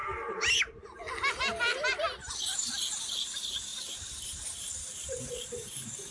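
A child's crying wail that glides up and down in pitch, then a short run of laughter. After that a steady high whirring hiss with faint regular ticks, from a small wind-up toy walking across a high-chair tray.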